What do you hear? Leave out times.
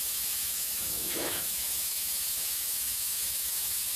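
A steady high hiss.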